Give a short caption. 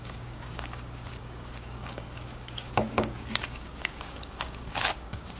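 A plastic mirror cube puzzle being twisted by hand. Its layers click and scrape in scattered bursts as they turn.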